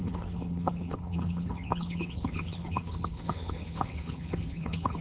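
A horse's hooves clip-clopping steadily on an asphalt road at a walk, about three hoof strikes a second.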